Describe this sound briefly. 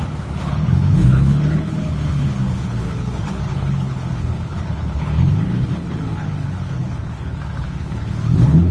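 Car engine and road noise, a steady low drone whose pitch rises and falls several times.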